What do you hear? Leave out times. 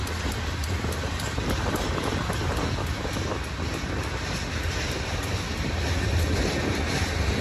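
Freight train of tank cars rolling past close by: a steady low rumble of steel wheels on rail with light clicking from the trucks over the rail joints.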